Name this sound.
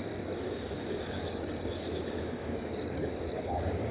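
insect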